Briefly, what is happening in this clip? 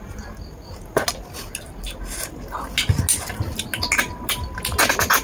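Snails in their shells being sucked out by mouth and eaten.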